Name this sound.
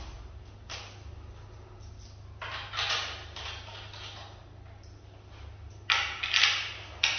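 furniture assembly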